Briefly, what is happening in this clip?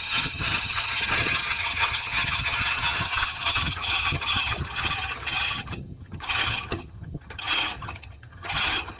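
Hand chain hoist being hauled: its chain rattles through the block with ratchet clicking. It runs in long unbroken spells.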